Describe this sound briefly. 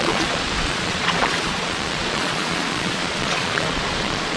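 Steady rush of falling water from a waterfall.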